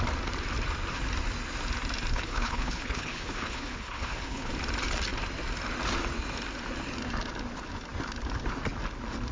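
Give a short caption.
Mountain bike riding fast down dry dirt singletrack: the tyres roll over loose dirt and the bike rattles and knocks over bumps and rocks.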